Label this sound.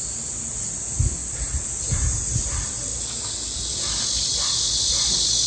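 insects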